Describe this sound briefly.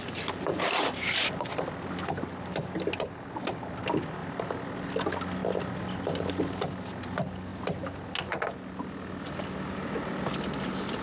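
Sharp, irregular knocks of a wooden block striking sea urchins on a fibreglass boat deck, cracking their shells open for bait.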